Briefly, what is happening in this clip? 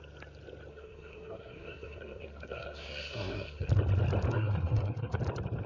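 Scuba diver breathing through a regulator underwater: three long, loud rushes of exhaled bubbles, with short hisses of inhaling between them, over a steady low hum.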